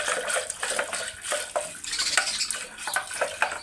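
Curd being churned into lassi with a wooden hand churner (mathani) twirled between the palms in an aluminium pot: liquid sloshing and swishing in quick repeated strokes, about three or four a second.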